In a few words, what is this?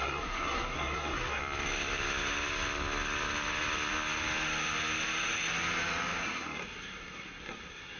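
dirt bike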